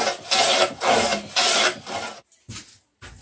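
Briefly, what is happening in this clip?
Hand plane pushed in repeated strokes along the edge of a wooden frame, shaving the wood. A few separate strokes come first.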